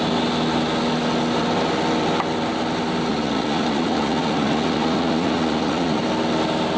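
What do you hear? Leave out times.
Cessna Skyhawk II's four-cylinder piston engine and propeller holding a steady drone in cruise, heard from inside the cabin.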